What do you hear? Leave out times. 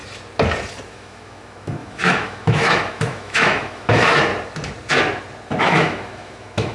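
A metal drywall knife scooping joint compound out of a plastic bucket, scraping against the bucket's rim, and smearing the mud onto drywall.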